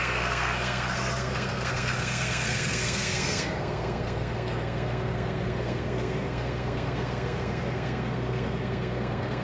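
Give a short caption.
Frick sawmill's circular blade sawing through a locust log, a high hissing cut over the steady run of the mill's power unit.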